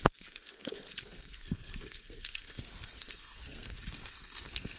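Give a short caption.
Underwater sound picked up by an action camera.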